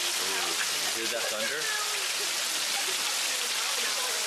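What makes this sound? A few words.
rain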